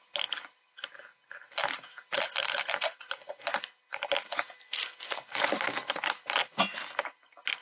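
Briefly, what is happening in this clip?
Hands handling a printed circuit board, loose plastic LEDs and masking tape on a desk.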